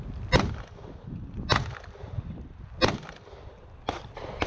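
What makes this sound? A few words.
gunshot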